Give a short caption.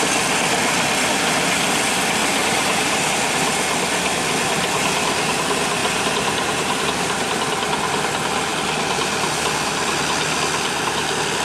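Crawler tractor's engine running steadily, its sound slowly getting a little quieter over the stretch.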